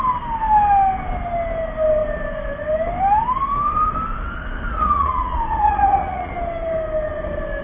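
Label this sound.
siren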